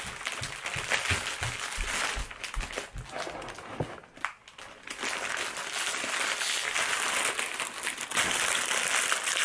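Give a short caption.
Aluminium foil crinkling and crackling as it is pulled back and crumpled off a foil pan of cookies.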